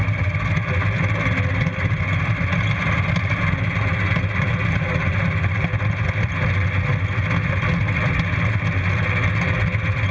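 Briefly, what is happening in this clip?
Racing ride-on lawnmower engine running steadily and loudly throughout, with no marked revving.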